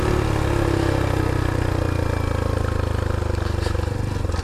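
2021 Honda Trail 125's single-cylinder four-stroke engine running with the spark arrestor removed from its exhaust tip, its pitch falling gradually as the bike slows down.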